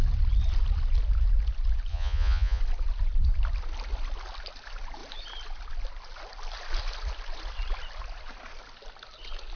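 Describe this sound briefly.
Small waves lapping against a rocky shoreline.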